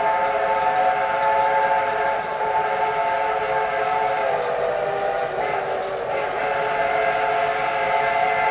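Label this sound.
steam whistle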